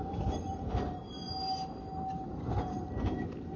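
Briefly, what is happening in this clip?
Škoda 15T tram passing close by.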